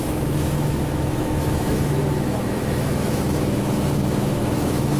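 Inboard engine of a varnished wooden motorboat running steadily under way, with water rushing along the hull and churning in the wake.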